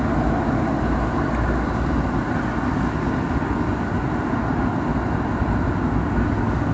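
Steady low background rumble: an even noise with no distinct events.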